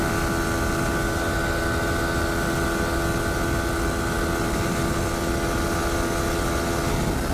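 Yamaha R15 V4's 155 cc single-cylinder engine held at high revs at about 140 km/h, flat out near its top speed, giving a steady high engine note over heavy wind rumble. The note eases off slightly near the end.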